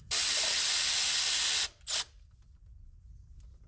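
Cordless electric ratchet running under power to drive in a freshly greased suspension pivot bolt on a quad: one run of about a second and a half, then a short blip.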